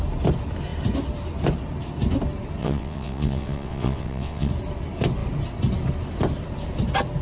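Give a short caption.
Car driving on a snowy road heard from inside the cabin.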